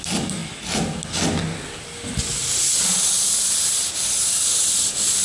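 Board duster rubbing across a chalkboard, wiping off chalk marks: a steady scrubbing hiss from about halfway in, with short breaks between strokes.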